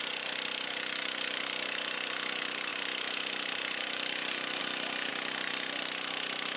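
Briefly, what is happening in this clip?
Stock garden tractor engine running hard under load as it drags a weighted stoneboat sled, with the sled's blade scraping through the dirt. The steady, rough engine note grows gradually louder through the pull.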